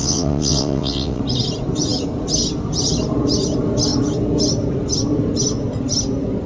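Small bird chirping steadily, short high-pitched chirps about three times a second, over a low steady rumble.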